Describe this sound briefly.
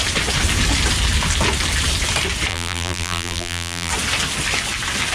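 Heavy rain mixed with hail pouring down onto a concrete driveway: a steady hiss dotted with many sharp ticks of drops and hailstones striking.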